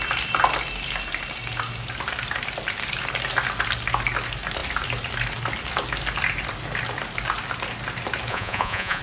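Floured croaker fish pieces, still frozen, and whole onions frying in a pan of oil on low heat: a steady crackling sizzle full of small pops.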